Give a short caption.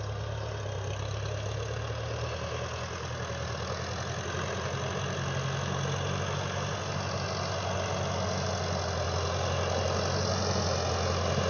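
A motor vehicle's engine running steadily, growing gradually louder.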